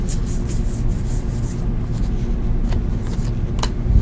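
A stack of Bowman Draft baseball cards being flipped through by hand, with soft sliding rustles and light clicks as each card is moved along. There is one sharper click near the end.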